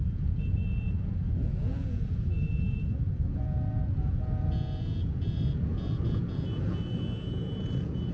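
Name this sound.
motorcycles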